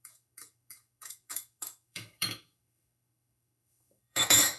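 Metal fork tapping and scraping against a small ceramic dish to knock chopped scotch bonnet pepper out: short clicks about three a second, growing louder. Near the end, one louder clatter lasting about half a second.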